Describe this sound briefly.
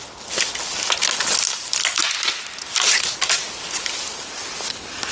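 A small axe chopping into sapling wood.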